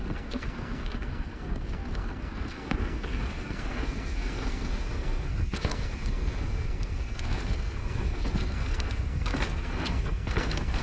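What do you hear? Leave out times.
Mountain bike rolling down a dirt singletrack: wind rushing on the microphone and tyre noise, slowly building as speed picks up, with scattered clicks and rattles. It opens with a few short knocks and handling noises as the rider sets off.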